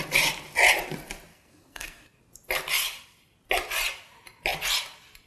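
Chef's knife cutting marinated mackerel fillets into small pieces on a cutting board: about six short slicing strokes, roughly one a second, each ending as the blade meets the board.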